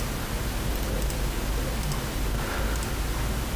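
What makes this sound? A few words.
clicks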